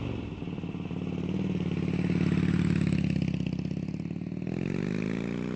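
Motorcycle engine revving with a pulsing beat: it climbs in pitch and loudness, eases back, then rises again near the end. A sharp crack comes at the very start.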